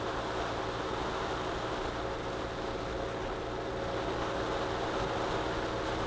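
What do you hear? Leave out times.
Ural Retro sidecar motorcycle's air-cooled boxer-twin engine running at road speed, with steady wind and tyre noise.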